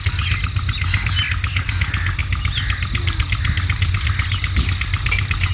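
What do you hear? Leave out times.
Birds chirping in scattered short calls over a fast, even pulsing trill and a steady low hum.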